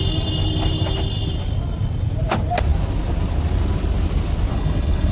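Steady low background rumble of vehicle noise, with two sharp metallic clicks close together about two and a half seconds in as gearbox parts are handled.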